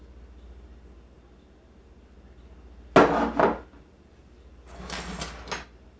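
Kitchenware handled on a countertop. A sharp knock of a dish or glass being set down comes about three and a half seconds in, followed by a lighter second knock, then two short stretches of scraping and handling noise near the end.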